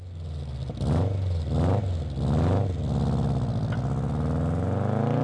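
Subaru WRX STI's turbocharged flat-four, breathing through a 3-inch turbo-back sports-cat resonated exhaust, revved three times in quick succession, then pulling away with one long rising note as the car accelerates off. The sound cuts off suddenly near the end.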